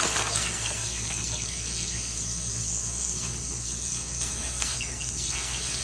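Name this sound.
water splash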